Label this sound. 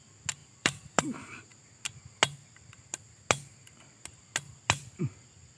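hex key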